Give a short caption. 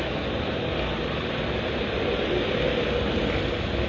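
Steady road-traffic and engine noise heard from inside a vehicle in slow, congested traffic.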